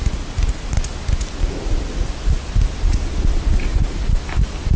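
Hands brushing and rubbing close to a microphone for ASMR: soft, irregular low thumps and muffled rubbing, several a second.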